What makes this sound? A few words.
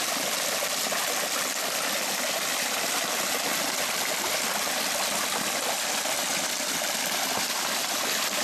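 stream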